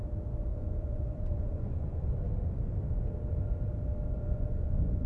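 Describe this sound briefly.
A fighter jet's engine running on the runway.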